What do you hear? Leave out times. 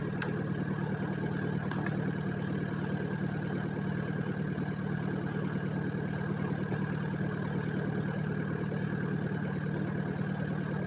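Excavator's diesel engine idling steadily, with a few faint clicks.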